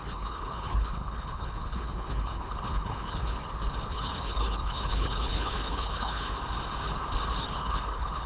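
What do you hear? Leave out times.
Kawasaki Versys-X 250 parallel-twin motorcycle riding in traffic, picked up by a helmet-mounted camera: steady engine noise mixed with wind rushing over the microphone.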